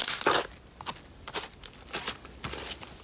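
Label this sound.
slime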